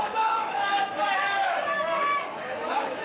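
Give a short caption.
Many voices shouting over one another without a break: spectators yelling at a live amateur MMA fight.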